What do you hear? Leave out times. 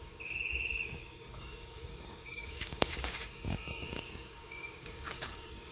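Forest background sound.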